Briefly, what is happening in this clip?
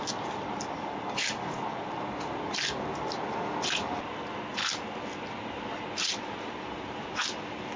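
Bread dough being kneaded by hand on a floured counter.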